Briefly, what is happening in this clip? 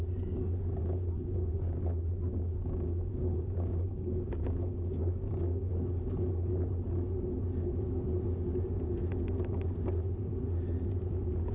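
Wind rumbling over an action camera's microphone while riding a road bike: a loud, steady, low rumble with a few faint clicks scattered through it.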